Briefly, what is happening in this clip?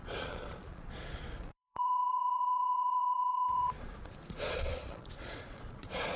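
Mountain biker breathing hard while riding.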